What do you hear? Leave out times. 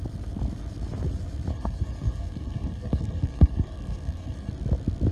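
Steady low rumble of wind buffeting a phone microphone outdoors, with a few scattered short knocks.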